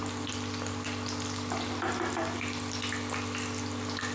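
Methi vade (fenugreek fritters) sizzling and crackling as they fry in hot oil in a pan, with a few light knocks about one and a half seconds in.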